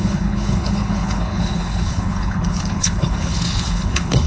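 Steady low hum of a car idling, heard from inside the cabin, with a few light clicks and one sharp tap near the end.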